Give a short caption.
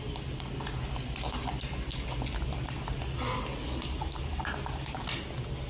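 Wet smacking and small clicks of a baby monkey eating yogurt off a spoon, spread irregularly over the whole stretch, above a steady low hum.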